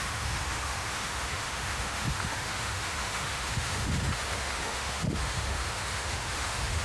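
Fountain jets splashing into a pool: a steady hiss of falling water. A few short low thumps cut through it, the loudest about five seconds in.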